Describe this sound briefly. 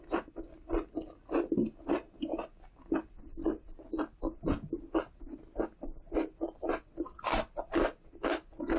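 Close-miked chewing and crunching of grilled eel in a leaf wrap (ssam).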